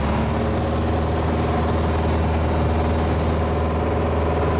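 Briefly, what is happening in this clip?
Piper PA-28 Cadet's four-cylinder Lycoming engine and propeller running steadily on final approach, heard from inside the cockpit as a constant drone.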